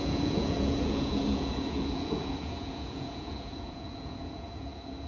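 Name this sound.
train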